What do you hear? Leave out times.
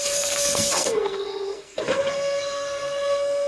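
Small electric motor of a miniature tipper trailer's lifting mechanism whining at a steady pitch.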